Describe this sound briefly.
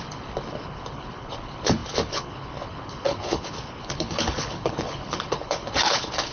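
Crinkling and tearing of plastic wrapping, with sharp clicks of cardboard and trading cards being handled, as a box of 2021 Bowman's Best baseball cards is unwrapped and opened.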